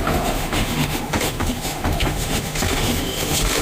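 Chalk writing on a chalkboard: faint, scattered scratches and taps as letters are written.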